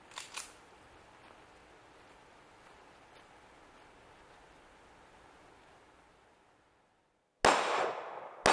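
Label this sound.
pistol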